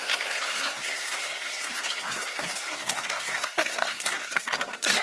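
Running, splashing water, with scattered light clicks and knocks.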